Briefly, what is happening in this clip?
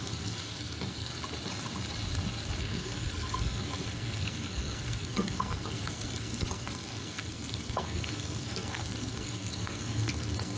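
Small fish frying in hot oil in a kadai, sizzling steadily, with scattered clicks and scrapes of a spatula against the pan as the fish are turned over.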